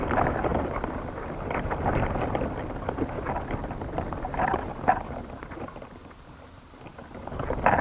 Contact microphone attached to the branches, the spiky seed-heads danced in the breeze.
Auckland, New Zealand, 18 August 2020, 14:36